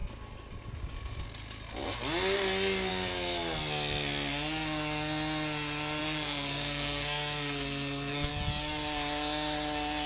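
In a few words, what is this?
chainsaw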